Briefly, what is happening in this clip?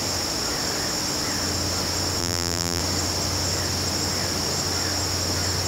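Steady chorus of crickets and other insects, a continuous high-pitched trilling.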